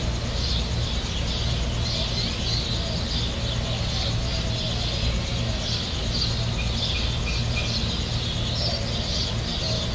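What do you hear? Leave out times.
Outdoor nature ambience: a steady low rumble under a continual scatter of short, high chirps.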